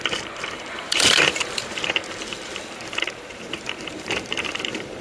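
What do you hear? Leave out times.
Mountain bike riding over a rough dirt forest track, heard up at the handlebars.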